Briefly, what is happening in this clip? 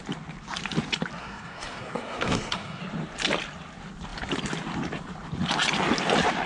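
Rubber boots squelching and sucking in sticky wet clay mud as the wearer treads and sinks in, in irregular bursts.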